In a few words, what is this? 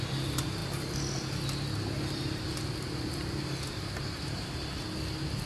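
insects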